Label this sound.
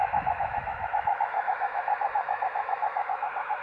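radio signal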